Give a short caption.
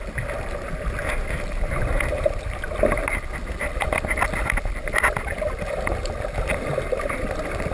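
Underwater ambience picked up by a camera below the surface: a steady water hiss with scattered sharp clicks.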